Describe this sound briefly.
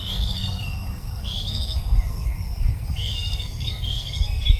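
Birds chirping and calling repeatedly in short notes over a steady low rumble.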